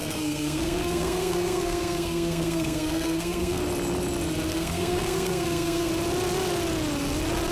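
Small drone's motors and propellers whining steadily, heard from a camera mounted on the drone itself, the pitch swaying gently up and down. Near the end the pitch wobbles unevenly.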